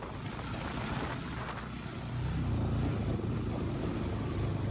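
Motorcycle engine running on the move under a steady rushing noise; the engine hum grows louder about two and a half seconds in.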